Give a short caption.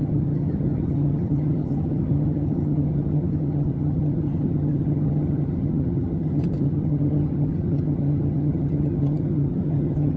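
Airliner cabin noise: a steady low rumble of the engines and airframe.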